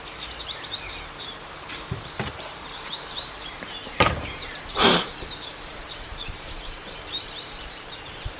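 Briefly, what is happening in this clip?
Outdoor ambience with birds chirping and a few sharp knocks.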